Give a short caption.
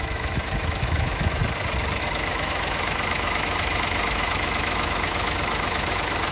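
Scania R450 tractor unit's Euro 6 diesel engine idling steadily. Occasional low buffets hit the microphone.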